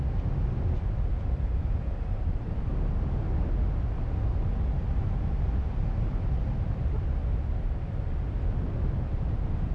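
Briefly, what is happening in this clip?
Steady wind rushing over the microphone of a camera carried by a paraglider in flight: a loud, low, even buffeting from the airflow.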